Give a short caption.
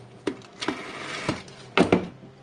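Clicks and knocks of metal parts being handled during the teardown of an impact wrench.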